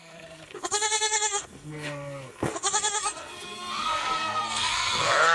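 A flock of goats and sheep bleating: single wavering bleats about a half and two and a half seconds in, then several overlapping calls near the end.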